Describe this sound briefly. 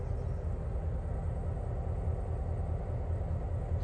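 Diesel locomotives on a freight train passing close by, their engines giving a heavy, steady rumble.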